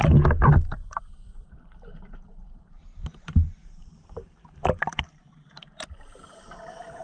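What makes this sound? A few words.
scuba bubbles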